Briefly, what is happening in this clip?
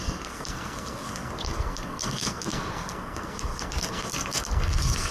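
Plastic courier mailer being handled and cut open with scissors.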